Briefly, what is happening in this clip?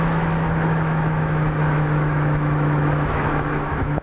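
Stage 4 tuned Ford Focus RS with a BullX exhaust, its turbocharged engine and exhaust heard on board at speed over a steady rush of road noise.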